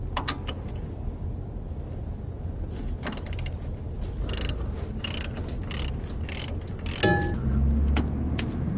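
Hand wrench working the mounting bolt of an old motorhome shock absorber: short bursts of metallic clicking about every two-thirds of a second, then one loud metal clink with a brief ring about six and a half seconds in.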